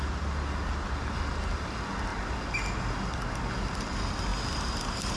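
Road traffic: a steady rushing noise with a low rumble that fades about one and a half seconds in, and a few light clicks near the end.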